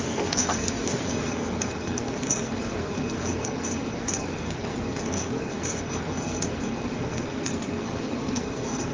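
Light metallic clinks of a small chain and a winch cable hook being handled as the hook is fastened onto the chain. The clicks come irregularly throughout, over a steady low room hum.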